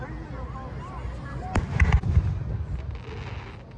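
Aerial fireworks going off: a sharp crack a little under two seconds in, then quickly two loud, deep booms, followed about a second later by a short hiss.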